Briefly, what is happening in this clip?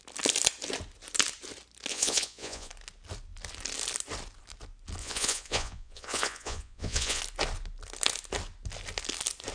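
White-glue floam slime packed with mixed-size foam beads being squeezed and stretched by hand, giving dense, irregular crackling pops: thick pops from the big beads and small crispy pops from the small ones.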